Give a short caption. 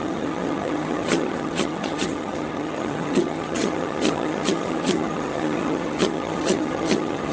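Chinese cleaver chopping vegetables on a thick wooden chopping block.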